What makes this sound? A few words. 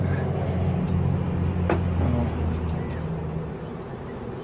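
honeybees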